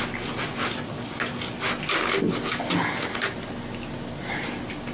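Knife and fork cutting steak on a plate, with clicks and scrapes of the cutlery and close-up mouth and chewing sounds, loudest in a cluster about two to three seconds in.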